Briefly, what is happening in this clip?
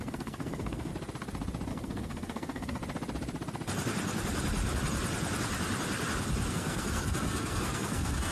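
Ka-52 attack helicopter's coaxial rotors and turbine engines running steadily, on the ground and in low flight.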